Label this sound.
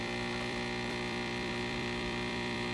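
espresso machine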